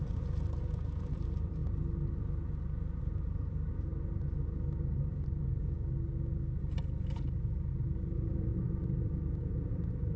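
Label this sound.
rumble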